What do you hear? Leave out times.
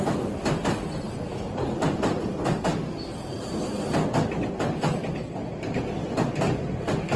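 Container freight train's flat wagons rolling past close by, the wheels clattering over rail joints in a steady, repeating clickety-clack over a continuous rumble.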